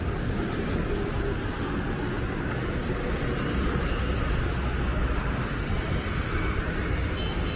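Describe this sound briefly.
Busy road traffic with motorbikes and other vehicles running past and a few short horn toots.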